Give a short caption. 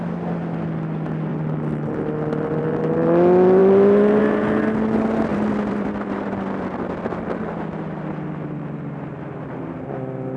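Kawasaki ZX-10R's inline-four engine heard from on the bike at track speed. The pitch drops as it slows for corners and rises hard as it accelerates out.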